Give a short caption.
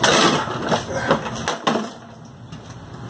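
Knocks, clicks and a short scrape as the plastic drive-belt cover and deck of a self-propelled lawn mower are handled and tugged at to free the cover.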